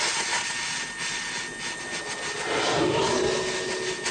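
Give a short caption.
Gas cutting torch: a few clicks.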